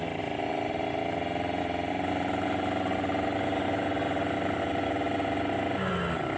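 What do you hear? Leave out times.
Kawasaki Ninja RR 150's two-stroke single-cylinder engine running under way, holding a fairly steady pitch.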